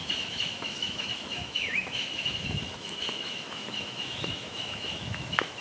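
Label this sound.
insects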